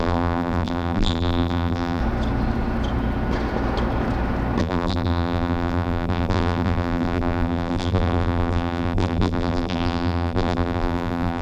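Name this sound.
tennis ball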